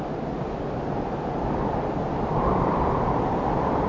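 Wind blowing across an open hillside: a steady rushing noise that swells about one and a half to two and a half seconds in and then holds.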